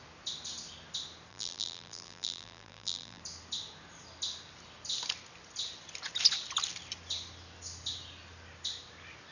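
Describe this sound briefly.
A small animal chirping steadily.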